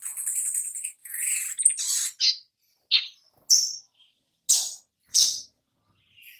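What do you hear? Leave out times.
A male olive-backed sunbird (sogok ontong) singing: sharp, high single chirps between bursts of rapid twittering.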